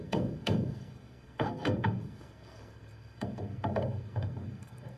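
Morris Minor rear half shaft being wiggled and turned by hand at its hub flange, its splines clicking and clunking against the differential as they are worked into line. Three sharp knocks come in the first second, then two more groups of clunks about two and four seconds in.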